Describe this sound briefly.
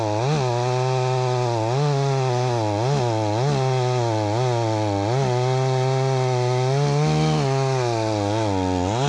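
Stihl 044 two-stroke chainsaw running near full throttle while cutting through a fallen tree trunk, its engine pitch wavering as the chain bites and loads in the wood.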